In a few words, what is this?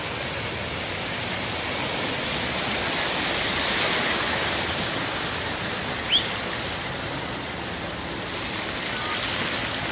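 siren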